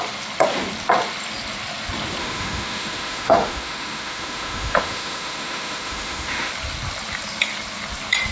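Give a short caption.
Food sizzling steadily as it fries in a pan, with a utensil knocking and scraping against the pan at irregular intervals as it is stirred.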